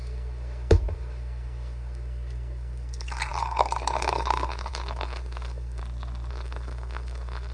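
A single sharp knock about half a second in, then canned Taiwan Beer glugging into a glass for about two seconds, followed by the foam head fizzing and crackling as it settles.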